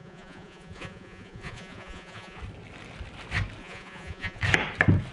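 Chef's knife slicing through a crisp Asian pear on a wooden cutting board: a few faint clicks at first, then crunching cuts and sharp clicks from about three and a half seconds in.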